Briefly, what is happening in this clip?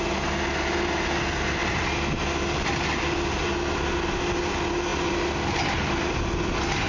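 Backhoe loader's diesel engine running steadily and loudly under hydraulic load as the machine holds itself up on its two buckets, with a constant humming tone over the engine noise.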